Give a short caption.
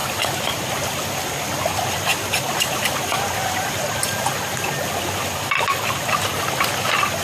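Scattered sharp clicks and taps of bamboo slats being cut and handled with a machete.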